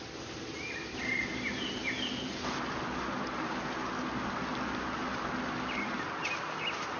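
Birds chirping in short bursts, twice, over a steady hiss that gets louder about two and a half seconds in.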